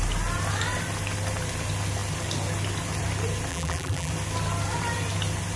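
Sliced ripe plantain shallow-frying in vegetable oil on low heat: the oil sizzles and bubbles steadily, with scattered small pops. A steady low hum runs underneath.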